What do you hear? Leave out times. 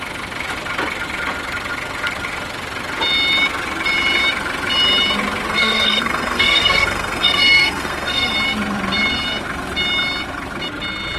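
XCMG FD30T diesel forklift running.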